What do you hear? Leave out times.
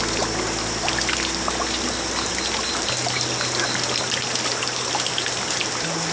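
Evening farmyard ambience.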